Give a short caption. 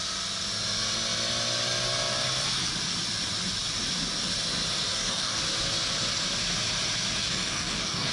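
Motorcycle engine running under way.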